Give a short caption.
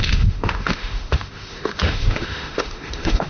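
Footsteps climbing a steep rocky forest trail: an irregular run of crunches, scuffs and knocks as feet land on stones, dirt and twigs.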